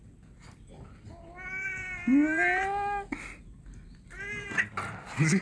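A cat meowing: one long drawn-out meow, then a shorter meow about a second and a half later.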